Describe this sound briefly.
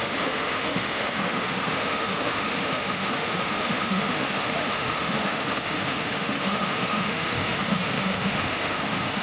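Heavy, steady rush of water pouring from the wide delivery pipe of a 15 HP pump into a brick channel, with a steady machine whine running through it.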